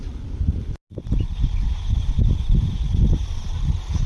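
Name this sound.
wind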